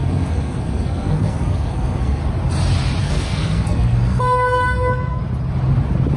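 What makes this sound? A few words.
car horn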